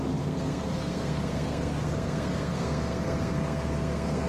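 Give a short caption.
Maximus 518TR tracked screening plant running: a steady, loud mechanical drone of its diesel power unit and vibrating screen, with a few steady humming tones throughout.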